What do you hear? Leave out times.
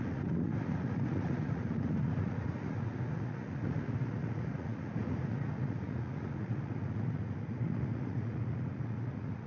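Low steady hum of a large passenger ship's engines as the ship manoeuvres away from the pier.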